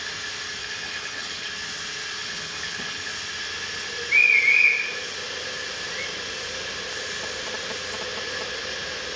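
Miniature 7¼-inch gauge steam locomotive hissing steam steadily, with one short, high whistle blast about four seconds in.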